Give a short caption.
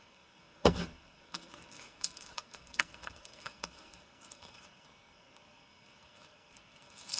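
Small paper sticker being handled and its backing peeled off: a sharp click and a dull knock early on, light paper rustles.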